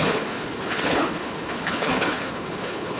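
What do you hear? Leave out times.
The cable of a home exercise tower running over its pulley with each pull.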